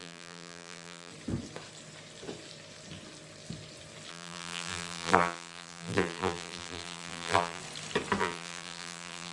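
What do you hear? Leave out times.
Sliced onions sizzling steadily as they fry in a pan, with a few scattered knocks of utensils.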